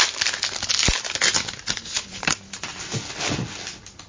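Foil booster pack wrapper crinkling and tearing as trading cards are handled, with two sharp knocks about a second apart near the start; the rustling thins out toward the end.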